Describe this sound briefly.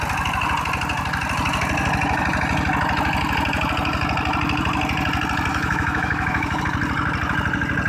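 Single-cylinder diesel engine of a walk-behind two-wheel hand tractor chugging steadily as its cage wheels churn through a flooded rice paddy.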